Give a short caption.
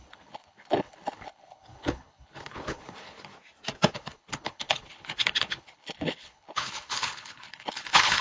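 Plastic toy-kitchen parts handled and fitted together: scattered light clicks and knocks.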